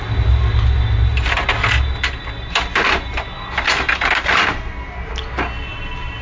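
The plastic output tray of a Xerox WorkCentre copier being pushed and snapped into place. It gives a handful of sharp clicks and knocks between about one and a half and four and a half seconds in, with a low rumble at the start.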